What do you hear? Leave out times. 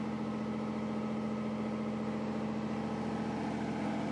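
Diesel engine of an asphalt paver running steadily as it lays asphalt.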